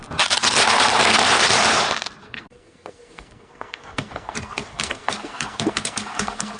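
Car tyre crushing waffle ice cream cones: a loud, dense crunch lasting about two seconds. After a short gap, water balloons burst one after another under the rolling tyre, a run of sharp pops, several a second.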